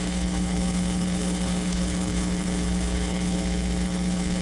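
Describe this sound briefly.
Steady electrical mains hum with a faint hiss, unchanging throughout.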